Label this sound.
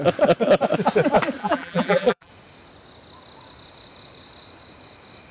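laughter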